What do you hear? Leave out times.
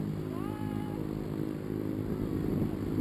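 Aircraft engine running at a steady pitch, a constant low hum.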